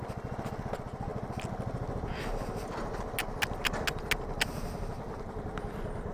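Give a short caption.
Motorcycle engine running with a fast, even low pulsing as the bike rides over a broken, potholed road.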